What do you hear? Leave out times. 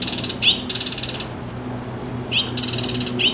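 Small grey songbird calling from a palm.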